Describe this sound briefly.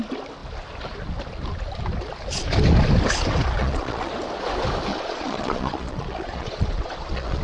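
Wind buffeting the microphone on a rocky seashore, with the sea washing against the rocks.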